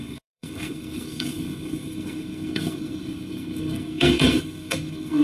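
Risotto rice sizzling faintly in a nonstick frying pan, with a brief total gap in the sound near the start. About three and a half seconds in, a wooden spatula stirs and scrapes the rice with a few loud strokes, followed by a couple of sharp clicks.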